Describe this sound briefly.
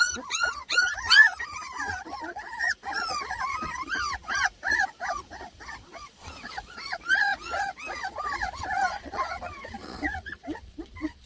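A litter of three-and-a-half-week-old beagle puppies whining and whimpering together, many short high cries overlapping.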